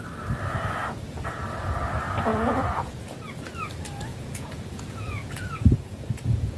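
A rooster crowing once, a long call of about three seconds with a short break about a second in and a falling end. Short chirping calls from the hens follow.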